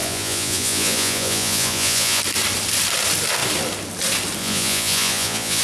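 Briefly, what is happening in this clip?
Rustling and crackling of cut sugarcane stalks being handled and loaded onto a truck, with scattered sharp cracks over a steady hiss.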